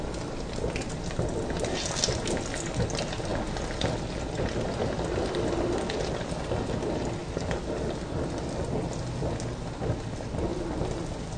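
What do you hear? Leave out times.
A paratha chicken roll shallow-frying in hot oil in a pan: a steady crackling sizzle of many small pops while hot oil is spooned over the top of the roll.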